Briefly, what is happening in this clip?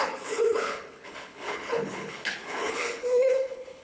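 Laughter in uneven bursts.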